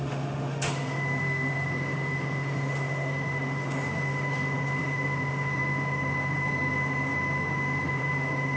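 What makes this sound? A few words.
wire feeder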